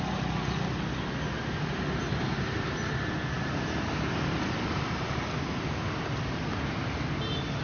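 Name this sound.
street traffic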